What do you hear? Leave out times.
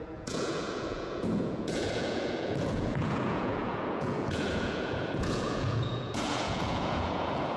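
Pickleball rally.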